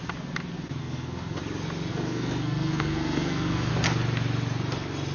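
A low, steady engine hum that swells through the middle and then eases off, with scattered light clicks and one sharper click partway through.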